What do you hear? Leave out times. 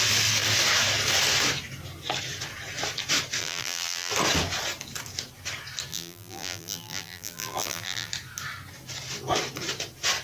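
Handling noise from a silicone mold being pried apart and peeled off a cured epoxy casting: crinkling plastic sheeting and rubbing, tearing silicone in irregular scratchy bursts.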